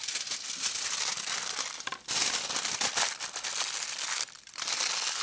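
Aluminium foil crinkling and crackling as it is folded and crimped by hand around a fish. It comes in three long stretches with two short breaks.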